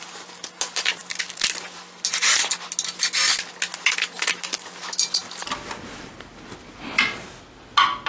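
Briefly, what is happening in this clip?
Metal tools and parts clinking and a socket ratchet clicking as the bolts of a belt tensioner pulley are run into the front of the engine's oil pan.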